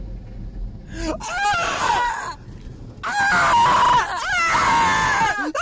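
A man screaming loudly in two long bursts, the second held for more than two seconds: a playful, exaggerated scream of mock terror.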